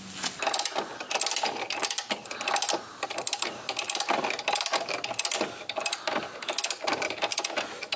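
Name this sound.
ratchet wrench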